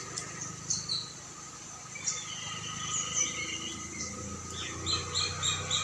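Birds calling: scattered high chirps and short whistles, ending in a quick run of short repeated notes, about four a second, near the end.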